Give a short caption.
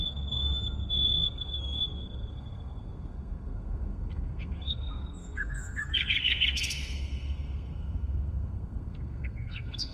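Common nightingale singing.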